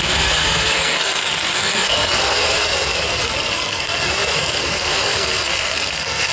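Corded electric hand drill running while drilling into a hollow skull ornament. It spins up at the start and again about two seconds in, then stops about six and a half seconds in.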